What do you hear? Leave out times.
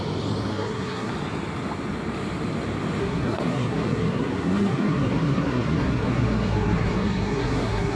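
Fire engine running while a hose sprays water onto a burning car, giving a steady engine drone under the hiss of spray and steam.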